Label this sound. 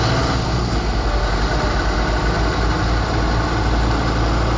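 truck engine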